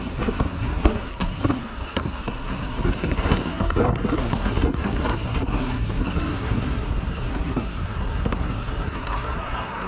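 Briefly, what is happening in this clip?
Mountain bike riding down a dirt trail: tyres rolling over the dirt, with many sharp knocks and rattles from the bike over bumps.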